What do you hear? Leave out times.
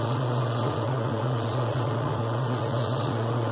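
A straight razor's short, scratchy strokes cutting through lathered stubble, several in a row at irregular intervals, over a steady low electrical hum.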